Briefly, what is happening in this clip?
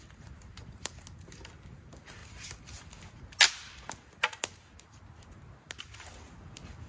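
Dry wood snapping.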